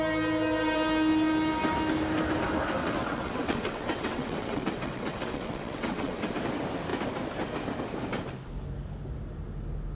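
Train passing close by: its horn sounds at the start over a loud rush, then the wheels clack rapidly over the rail joints. The sound cuts off abruptly about eight seconds in, leaving a low hum.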